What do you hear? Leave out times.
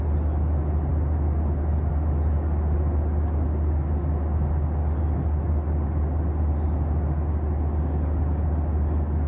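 Boeing 737 cabin noise in flight: a steady low rumble of the jet engines and airflow, unchanging throughout.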